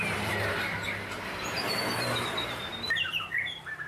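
A vehicle passing on the road, its noise swelling and then fading about three seconds in, while small birds chirp over it. A long thin whistle slowly falls in pitch near the middle, and a run of sharp chirps follows as the passing noise dies away.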